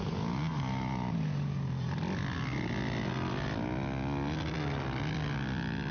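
Several motocross dirt bikes racing at once, their engines revving up and down in pitch as they ride the track.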